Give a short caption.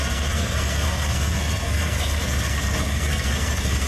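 Drag-race Chevrolet Silverado pickup's engine idling with a steady low rumble.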